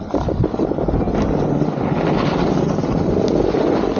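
Skis sliding and scraping over groomed snow, with wind rushing over the microphone; the rush grows louder about two seconds in.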